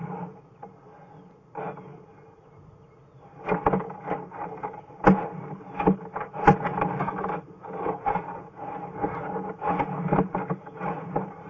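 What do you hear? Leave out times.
Sewer inspection camera and its push cable being fed along a drain pipe.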